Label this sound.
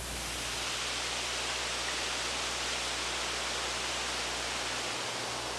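rushing noise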